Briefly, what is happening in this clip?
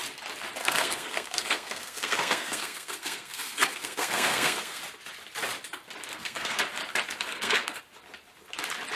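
Bubble wrap and plastic packaging rustling and crinkling as it is pulled out of a cardboard box and unwrapped, in irregular bursts.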